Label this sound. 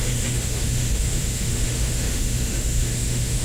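background hum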